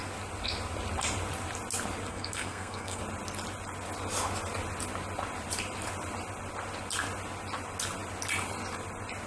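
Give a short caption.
Close-miked eating of chicken curry and rice by hand: chewing and wet mouth sounds, fingers squishing rice into the curry, and irregular sharp clicks.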